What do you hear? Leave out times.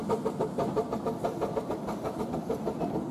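Small narrow-gauge steam tank locomotive working a short goods train, its exhaust beating in quick, even chuffs. The chuffs grow louder as the train passes.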